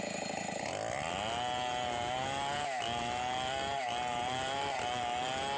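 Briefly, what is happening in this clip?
Stihl 070 two-stroke chainsaw ripping a log lengthwise into planks.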